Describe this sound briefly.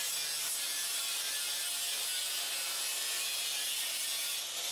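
Angle grinder grinding welds off a steel plate: a steady, harsh grinding of the disc on the metal.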